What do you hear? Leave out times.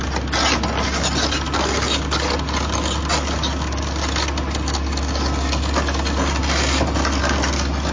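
Caterpillar 330CL track excavator's C9 diesel engine running steadily while the machine travels, with rapid clanking and clicking from its steel track chains.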